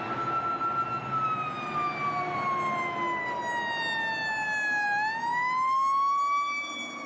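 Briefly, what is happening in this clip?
Fire engine siren wailing as a 2008 Sutphen pumper passes.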